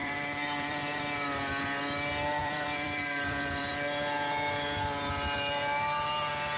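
Stihl two-stroke chainsaw running at full throttle under load, ripping lengthwise through a mahogany log. The engine note stays high and steady, dipping slightly in pitch a couple of times as the chain bites deeper.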